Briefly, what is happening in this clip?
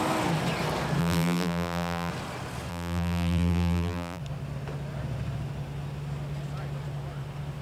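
Toyota 4x4 trucks' engines revving as they climb a sandy hill.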